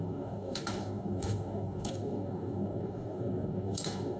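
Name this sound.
fork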